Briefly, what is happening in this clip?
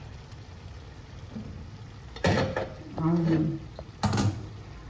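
Metal spatula scraping and knocking against a nonstick kadai as gongura leaves are stirred into chicken, with frying sizzle underneath.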